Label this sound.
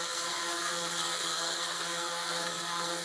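palm sander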